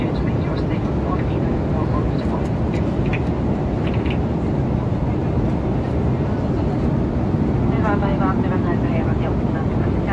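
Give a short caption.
Airliner cabin noise in flight: a steady, even rush of engine and airflow, with faint voices now and then.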